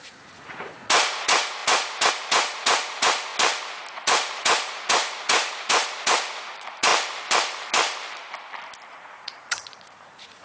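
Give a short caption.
Caracal F 9mm pistol firing 115-grain SNB rounds.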